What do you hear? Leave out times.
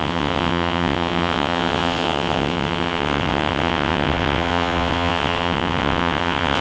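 Steady street traffic noise, an even rush of passing cars with no break.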